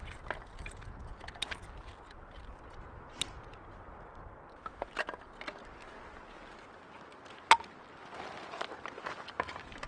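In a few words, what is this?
camping gear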